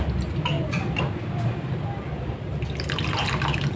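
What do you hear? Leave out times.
Chicken pieces simmering in broth in a large aluminium wok.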